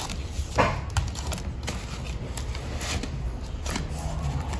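Paper bills and a clear plastic cash envelope being handled: soft rustling with a few light clicks and crinkles, over a faint low hum.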